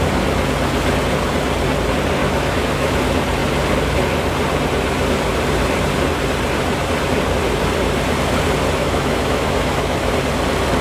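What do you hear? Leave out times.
The Il-14T's left Shvetsov ASh-82T 14-cylinder radial engine running at a steady speed with its propeller turning. The sound is loud and unchanging: a rushing noise over a low, even engine drone.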